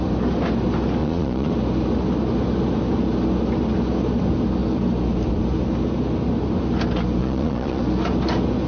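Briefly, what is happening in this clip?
JCB backhoe loader's diesel engine running steadily as the machine works over loose soil.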